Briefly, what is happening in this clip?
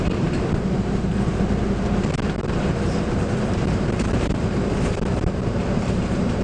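Inside the cabin of a Scania K280UB bus on the move: the 9.3-litre five-cylinder Scania DC9 diesel runs steadily under way, over a constant rumble of road and body noise.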